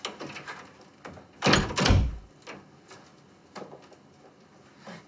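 A door shutting with a heavy thud about one and a half seconds in, amid light footsteps on a tiled hallway floor.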